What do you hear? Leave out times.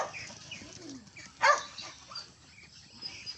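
A dog barking.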